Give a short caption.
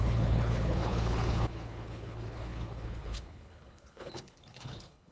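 1989 Chevy Suburban's V8 engine running steadily as the truck rolls up and stops.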